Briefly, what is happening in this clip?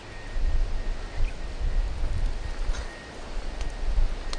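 Wind gusting across the microphone.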